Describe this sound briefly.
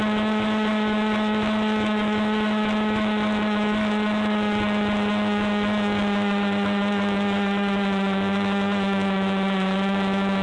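Multirotor drone's electric motors and propellers humming steadily in flight, a single buzzing pitch with many overtones that sags and recovers slightly a couple of times as the throttle shifts.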